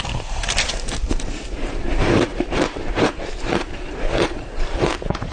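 Frozen matcha-powdered ice being bitten and chewed close to the microphone: about a dozen sharp, irregular crunches.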